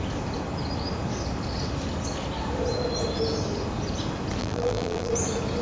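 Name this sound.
songbird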